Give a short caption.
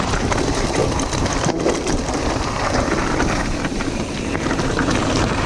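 Wind buffeting a GoPro's microphone as a mountain bike descends a gravel singletrack at speed, with tyre noise and the bike rattling over the rough surface.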